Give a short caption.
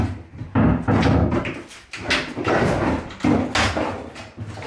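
Sledgehammer blows striking a wooden door frame, a string of sharp bangs.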